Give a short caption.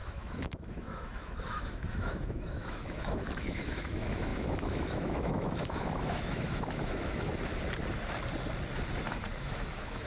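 Wind rushing over the helmet or bike camera's microphone on a fast mountain-bike descent, with the tyres rolling over dirt and the bike rattling on rough ground.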